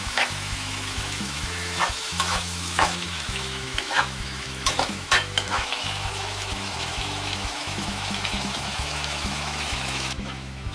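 Diced radish kimchi, onion and thin pork belly sizzling in a frying pan while a wooden spatula stirs and scrapes through it, with sharp scrapes and knocks against the pan every second or so. The sizzling drops away abruptly near the end.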